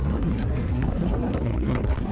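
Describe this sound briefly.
Lobster boat engine running hard at full throttle at racing speed, with wind buffeting the microphone.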